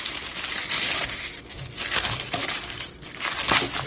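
Thin paper sandwich wrapper crinkling as it is unfolded by hand, with sharper crackles about a second in and again near the end.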